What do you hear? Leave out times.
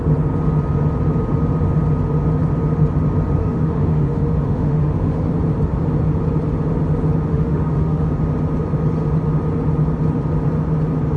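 Steady cabin drone of an Airbus A319 in descent, heard from inside the cabin: jet engine hum over a constant rush of airflow.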